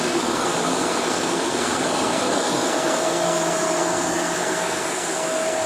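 Shark Powered Lift-Away upright vacuum cleaner running on carpet: a loud, steady motor whine over the rush of air.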